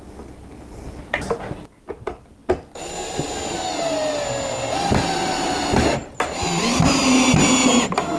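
Ryobi One+ cordless drill driving screws into pre-drilled cabinet panels: two runs of motor whine, the first falling in pitch, with a few sharp knocks between and after.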